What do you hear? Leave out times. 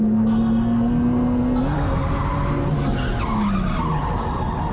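Lexus IS300's inline-six engine at high revs during a drift, heard from inside the cabin, with tires squealing and skidding. The engine note holds steady.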